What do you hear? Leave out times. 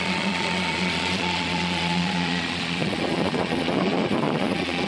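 Open dune buggy's engine running steadily while riding along, heard from inside the buggy.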